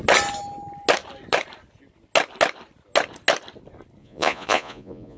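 Handgun shots fired in quick pairs: a single shot with a short ringing tone after it, then four double taps, each pair about a quarter second apart with roughly a second between pairs.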